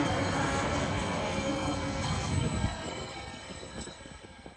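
Empty container flat wagons of a freight train rolling past at about 30 km/h, wheels rumbling and clattering on the rails with steady ringing tones over it. About three seconds in the noise drops off suddenly as the train goes by, then fades.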